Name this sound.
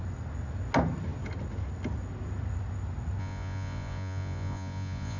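hand tool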